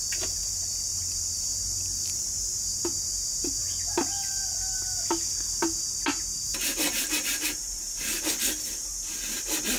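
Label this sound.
bamboo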